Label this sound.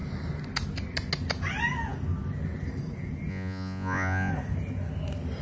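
cat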